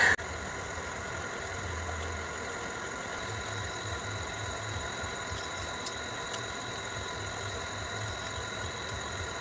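A steady low machine hum, pulsing slightly, with faint steady high-pitched tones over it. A brief louder noise comes right at the start.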